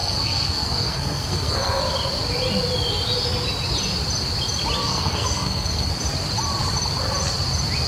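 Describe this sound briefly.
Insects trilling steadily at one high pitch, with a fainter pulsing trill above it at times. Scattered short chirps and a steady low rumble run underneath.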